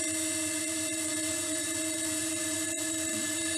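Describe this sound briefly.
High-speed motor spindle of a KERN 1016 CNC milling machine spinning free without cutting.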